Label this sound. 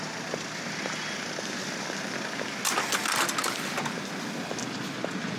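footsteps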